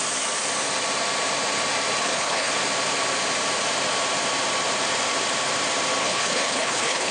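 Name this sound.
car engine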